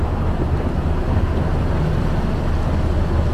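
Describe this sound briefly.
Mercury 75 hp outboard motor running steadily as the boat cruises, a low engine hum under a rushing of water and wind.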